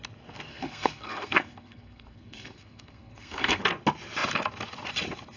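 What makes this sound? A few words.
rustling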